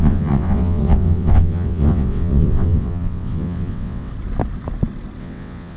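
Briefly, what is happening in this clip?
A canoe's small 6-horsepower Suzuki outboard runs as the boat pulls away from the dock, with wind on the microphone.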